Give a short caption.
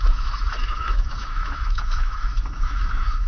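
Water lapping and splashing against a fishing kayak's hull, with wind buffeting the microphone and a steady high hum throughout.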